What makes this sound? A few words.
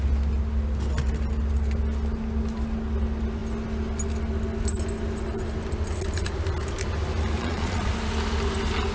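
keys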